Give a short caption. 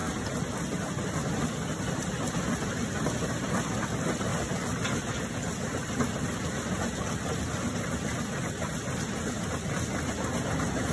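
Jaw rock crusher running under load, a steady heavy mechanical rumble with a few faint cracks as large stone slabs are broken between its jaws.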